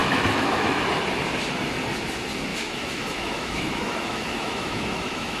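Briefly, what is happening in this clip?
Electric freight train of container wagons passing close by.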